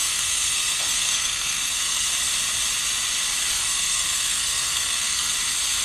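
Oxygen–MAP gas torch flame hissing steadily as it plays on a steel rebar, heating it to bend.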